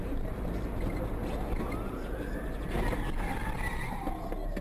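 A siren's slow wail: its pitch climbs from about two seconds in, then falls away toward the end. Under it runs a moving car's steady engine and road rumble.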